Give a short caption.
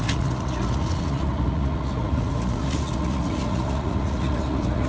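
Steady low engine and road rumble heard from inside a moving bus.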